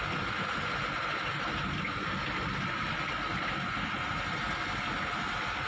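Steady engine and road noise of a moving vehicle, with a thin, steady whine on top.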